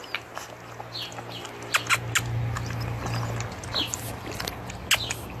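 Doberman puppies lapping milk from a plastic bowl: small wet ticks throughout, with three sharp clicks close together about one and a half seconds in and another near the end.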